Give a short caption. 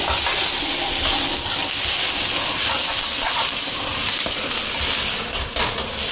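Onion and capsicum sizzling as they are stir-fried in a wok, with a metal spatula repeatedly scraping and clicking against the pan as the vegetables are tossed.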